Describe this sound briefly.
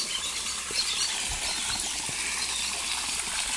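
Water spouting from an upright pipe and splashing back into a small pond, a steady trickling splash.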